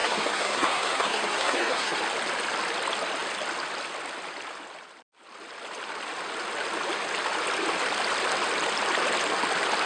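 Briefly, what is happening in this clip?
Shallow river water rushing steadily over stones and gravel.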